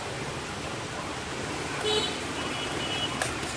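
Steady street traffic noise with a short vehicle horn beep about one and a half seconds in, followed by a fainter high beep, and a single light click near the end.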